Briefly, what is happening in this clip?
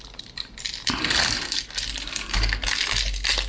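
Foil wrapper of a Pokémon trading-card booster pack crinkling and tearing as it is worked open by hand, an irregular run of crackles, with the cards inside being handled.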